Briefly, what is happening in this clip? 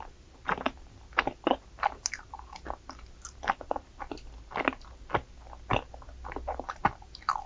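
Chewing of chewy, cream-filled rice cakes.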